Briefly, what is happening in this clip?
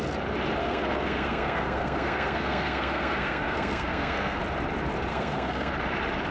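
Military helicopter flying, a steady loud drone of rotor and turbine noise with low steady tones underneath.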